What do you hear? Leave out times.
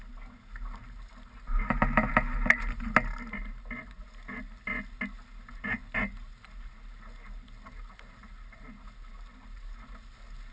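Wind and water rushing past a sailing 420 dinghy, with many short knocks and splashes.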